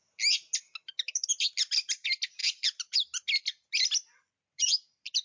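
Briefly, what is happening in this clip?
Long-tailed shrike (cendet) singing vigorously: long runs of rapid, varied high chirping notes broken by brief pauses.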